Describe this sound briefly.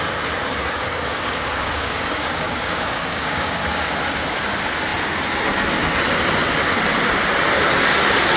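Lionel O-27 Alco diesel model locomotives running on three-rail toy track.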